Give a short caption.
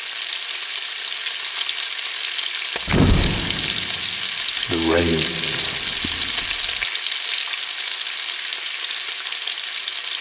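Egg frying in a pan.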